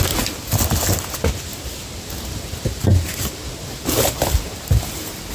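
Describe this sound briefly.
Irregular crackles and crunches like dry leaf litter and twigs being crushed.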